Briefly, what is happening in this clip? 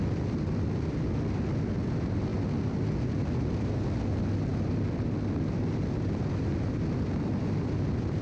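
Light propeller aircraft in flight: its piston engine and propeller make a steady, loud drone, mixed with heavy wind rush over the wing-mounted camera. The sound holds at a constant level, with no change in power.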